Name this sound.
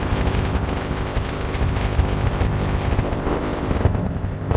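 wind noise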